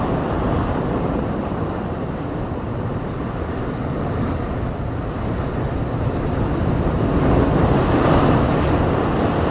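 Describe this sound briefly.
Sea waves breaking over and surging through boulders on a rocky shore.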